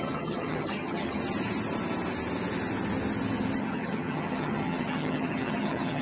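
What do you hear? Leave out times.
Small air-cooled single-cylinder petrol engine running steadily, driving a stainless-steel soybean splitter and hull separator.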